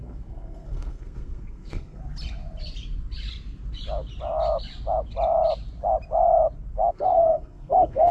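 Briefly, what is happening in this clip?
Birds at a bird table.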